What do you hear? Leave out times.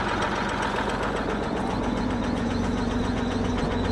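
Old semi truck's diesel engine idling steadily after a jump start, the engine having sat unused for about 25 years.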